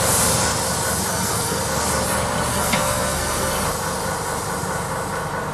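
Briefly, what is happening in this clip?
Blacksmith's forge work on a miner's pick: the forge fire gives a steady low rumble.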